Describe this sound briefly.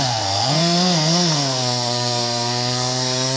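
Solo by AL-KO 652 two-stroke petrol chainsaw running at high revs while cutting through a thick log.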